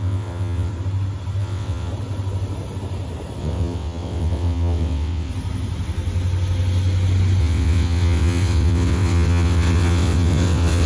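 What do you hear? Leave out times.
Union Pacific freight train passing close by.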